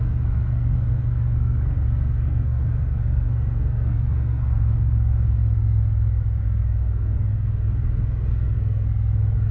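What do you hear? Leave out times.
Motorcycle under way on the road: a steady low engine and road rumble.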